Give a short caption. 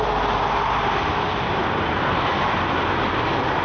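Jet airliner passing close.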